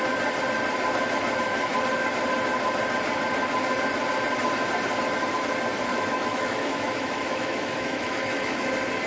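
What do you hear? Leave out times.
Dry offset cup printing machine with eight colour heads running steadily. It makes a constant mechanical drone with several steady whining tones over a dense, even clatter.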